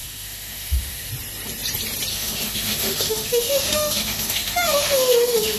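Kitchen tap running steadily into a stainless-steel sink as hands are rinsed under the stream. In the second half a child's voice hums a wavering, sliding tune.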